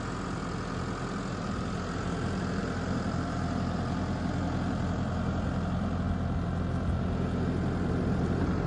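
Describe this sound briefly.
Ravo 540 STH street sweeper's engine idling steadily with a constant low hum.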